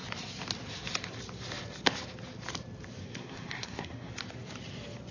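Paper being handled: light rustles and small clicks as the pages and paper tags of a handmade junk journal are lifted and turned, with one sharper tap about one and a half seconds in, over a steady low room hum.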